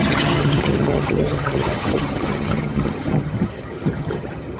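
A released largemouth bass splashing into the lake beside the boat, a short sharp splash at the very start, followed by steady wind noise on the microphone.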